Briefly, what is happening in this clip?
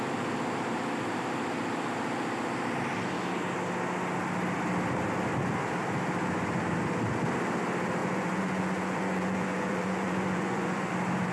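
A 23-head Allies computerized embroidery machine stitching at 900 RPM: steady, loud mechanical running of the many needle heads.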